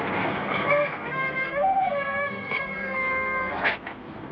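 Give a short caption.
Loud, steady engine noise with a few low hums that shift slowly in pitch.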